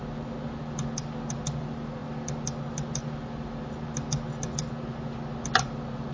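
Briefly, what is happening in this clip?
Scattered computer mouse clicks and keyboard keypresses.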